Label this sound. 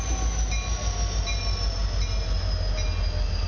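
diesel locomotive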